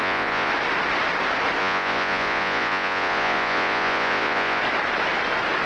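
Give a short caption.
Large audience applauding in a long standing ovation, dense and steady, without a break.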